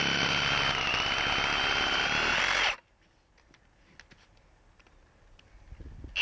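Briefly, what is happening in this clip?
Milwaukee M18 Fuel Sawzall cordless reciprocating saw running at full speed, its heavy-duty wood blade cutting into a wet tree stump. It runs in two long bursts.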